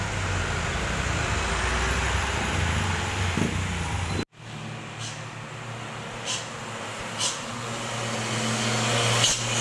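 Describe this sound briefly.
Road traffic passing on a rain-wet road: car and truck engines with a steady hiss from the tyres.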